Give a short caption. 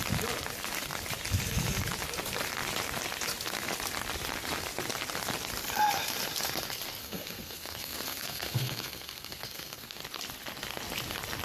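Rain falling steadily, with many sharp, irregular drop hits close by.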